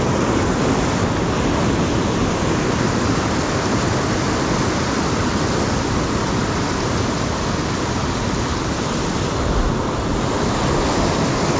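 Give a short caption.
Ocean surf breaking and washing over a rocky shoreline.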